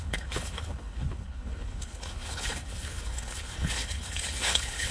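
Eating sounds: scattered small chewing clicks and the crinkle of fast-food packaging over a steady low rumble.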